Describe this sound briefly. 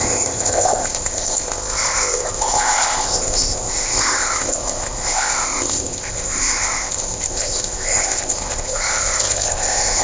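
Mallard-type ducks dabbling in a shallow muddy puddle: bills splashing and sifting through the water with a run of small wet clicks. Faint calls rise and fall in pitch in the background.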